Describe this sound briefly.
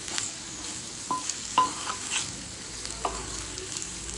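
Spatula stirring and tossing fried rice in a metal kadai: irregular scrapes and knocks against the pan over a faint sizzle.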